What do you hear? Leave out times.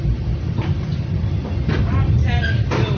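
Steady low rumble of a moving commuter train heard from inside the passenger car, with indistinct voices coming and going over it.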